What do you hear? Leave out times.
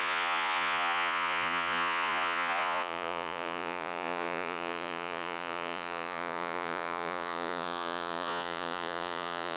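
Shallow stream running over rocks: a steady rush of water.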